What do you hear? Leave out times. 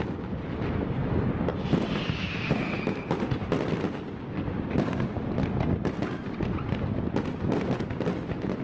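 Fireworks display: aerial shells bursting in quick succession, a continuous barrage of sharp bangs and crackling.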